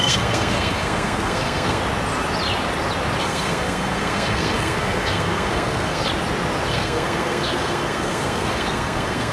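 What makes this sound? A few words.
ambience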